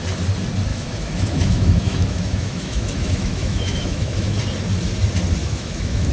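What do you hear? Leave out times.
Freight train cars (boxcars and covered hoppers) rolling past: a steady low rumble of steel wheels on rail, with faint occasional clicks.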